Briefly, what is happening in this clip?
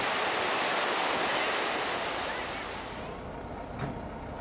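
Waterfall's rushing water, a loud steady wash of noise.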